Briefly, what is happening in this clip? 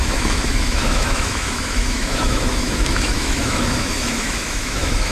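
Mountain bike ride down a dirt trail: wind rushing over the camera mic with a steady low rumble, and tyres and frame giving scattered clicks and rattles.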